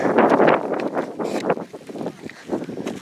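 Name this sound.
wind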